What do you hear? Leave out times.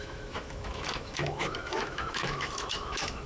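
Irregular small clicks, taps and scrapes of a circuit board being handled and fitted into a metal oscilloscope chassis.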